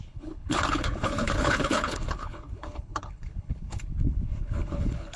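Splashing and clattering from about a second in, lasting a second or so: a fish thrashing in a water-filled aluminium pot among plastic bottles. A steady low rumble runs underneath.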